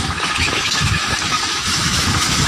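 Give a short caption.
Footsteps on a wet, muddy dirt path, with uneven low rumbling from a handheld phone microphone being carried along.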